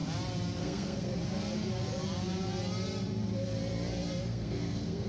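Several small 50–90cc youth quad engines racing together, their notes overlapping and rising and falling as the riders throttle up and back off.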